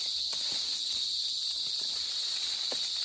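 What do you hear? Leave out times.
A steady, high insect drone, with scattered short crackles and rustles of dry palm fronds being pulled and shifted.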